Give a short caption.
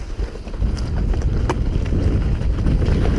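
Wind buffeting an action camera's microphone on a mountain bike descending a dirt forest trail at speed, with the tyres rumbling and the bike rattling over roots and stones in scattered sharp clicks.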